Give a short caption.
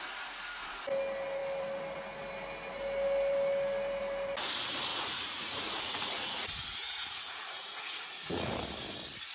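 Hissing spray and steam on a car's engine bay: a pump sprayer misting cleaner.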